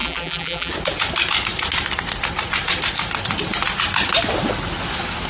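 A seal rapidly patting its belly with its front flippers: a quick, even run of slaps, about six a second, that stops about four and a half seconds in.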